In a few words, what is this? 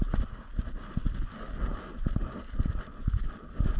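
footsteps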